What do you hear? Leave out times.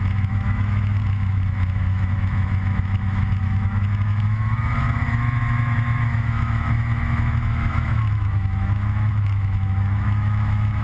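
Snowmobile engine running at trail speed, heard from on the moving sled. Its pitch rises and falls as the throttle changes.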